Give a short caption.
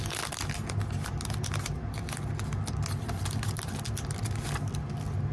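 Foil wrapper of an Upper Deck Artifacts hockey card pack being torn open and crinkled by hand.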